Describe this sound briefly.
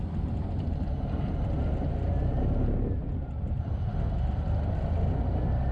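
1929 Ford Model A pickup on the move, heard from the drafty cab: its four-cylinder engine runs steadily under wind and road noise.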